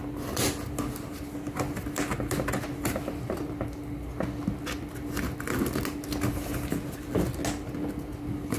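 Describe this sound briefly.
A knife cutting through packing tape and cardboard on a heavily taped shipping box: scattered scratches, scrapes and clicks.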